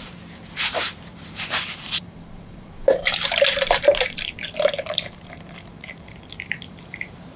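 Milk-and-cream pudding mixture poured from a glass bowl through a fine-mesh strainer into a plastic measuring jug. The splashing starts about three seconds in, then thins to a few drips near the end. A few short noises come before it.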